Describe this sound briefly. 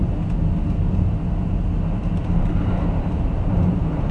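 Cabin noise of a Kintetsu 23000-series Ise-Shima Liner electric limited express under way: a steady low rumble with faint clicks now and then.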